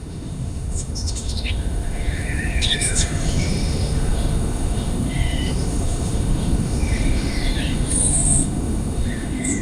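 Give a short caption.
Birdsong: many short chirps and calls from several birds over a steady low rumble.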